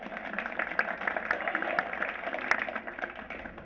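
Theatre audience applauding: a burst of many hands clapping that fades away near the end.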